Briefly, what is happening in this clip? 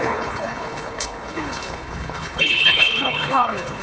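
Cathedral bells ringing changes under city street traffic.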